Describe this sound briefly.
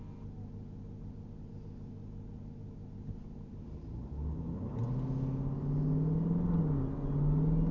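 Jeep Grand Cherokee Trackhawk's supercharged V8 heard from inside the cabin, idling.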